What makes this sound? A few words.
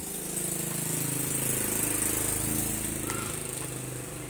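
vehicle engine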